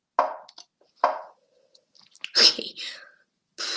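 A boy muttering and whispering to himself, with no clear words: two short murmurs, then breathy, whispered sounds, and a longer breathy exhale near the end.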